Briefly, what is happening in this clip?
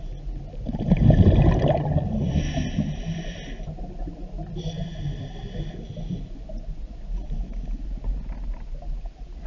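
Scuba diver breathing through a regulator, heard underwater.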